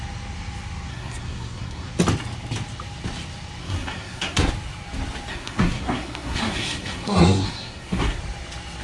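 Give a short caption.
Handling knocks and thumps as a plastic gas can is carried into an enclosed cargo trailer with a plywood floor.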